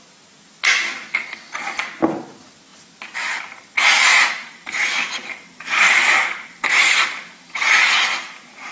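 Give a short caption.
A metal thimble scraping and rolling across a hard surface as a cat paws at it.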